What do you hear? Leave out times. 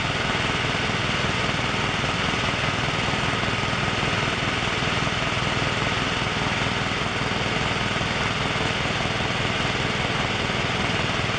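Cabin noise inside a Helijet Sikorsky S-76 twin-turbine helicopter in cruise flight: a loud, unbroken din of engines and rotor with a thin steady high whine.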